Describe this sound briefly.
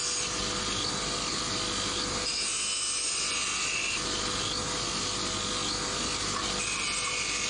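Water running steadily out of a car radiator's bottom outlet as the radiator is flushed through, carrying out rust.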